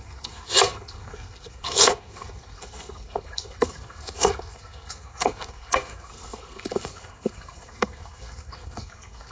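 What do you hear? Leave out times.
Cleaver chopping firm, peeled orange vegetable into cubes on a wooden cutting board: about eight sharp knocks of the blade through into the board at uneven intervals, with a few lighter taps between.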